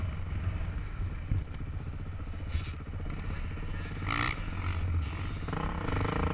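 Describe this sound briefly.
Dirt bike engine running on a rough trail, its note coming through strongly in stretches as the throttle changes, under heavy wind rumble on the microphone.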